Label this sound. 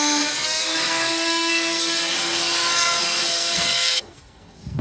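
oscillating multi-tool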